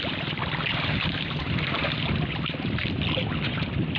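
Wind buffeting the microphone and sea water slapping and splashing against a small wooden outrigger boat, with scattered short sharp splashes or knocks.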